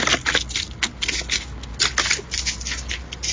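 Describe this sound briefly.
Footsteps crunching and rustling on dry fallen leaves and grit along a dirt path.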